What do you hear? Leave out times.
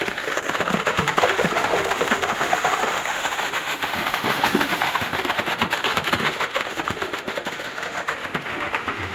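Ready-mix concrete with gravel sliding down a long chute from a concrete mixer truck and falling into a deep drilled pier shaft: a steady gritty rush full of small clicks, with the truck's engine running underneath.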